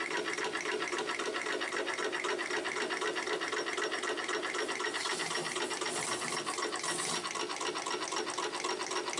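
Small homemade Stirling hot air engine with ball-bearing shafts running on an alcohol flame, its mechanism ticking over with a steady, rapid rhythm.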